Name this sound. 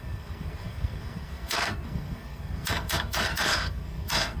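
ratchet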